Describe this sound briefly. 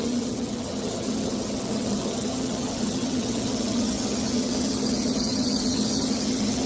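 Air-fed gravity spray gun hissing steadily as it sprays primer, over the steady hum of the spray booth's air extraction.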